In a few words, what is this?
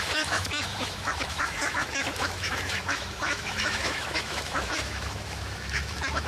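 duck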